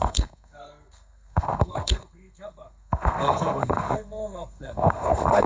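A few sharp knocks and clacks in two quick clusters, one at the start and one about two seconds in, then a man's voice for the last three seconds.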